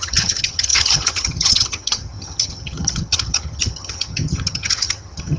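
Plastic candy bag crinkling and crackling in quick, irregular bursts as it is handled and turned over.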